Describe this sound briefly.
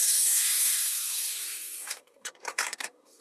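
Makita angle grinder with a thin cut-off disc cutting through steel flat bar.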